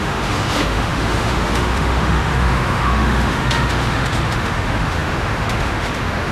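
Hands rustling through hay and rabbit-fur nesting in a wooden nest box, with a few faint crackles, over a steady low outdoor rumble.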